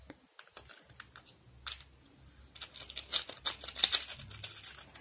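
A clear plastic compartment box being handled and opened: a few scattered light clicks, then from about three seconds in a busier clatter of small plastic stitch markers being picked through in the box.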